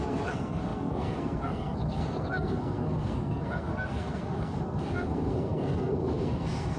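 Geese honking: many short calls repeating about twice a second, over a steady low rumble.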